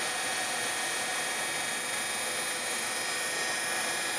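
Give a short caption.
Robotic sanding cell running: the sanding heads' motors and dust extraction make a steady, loud hiss with a few constant tones.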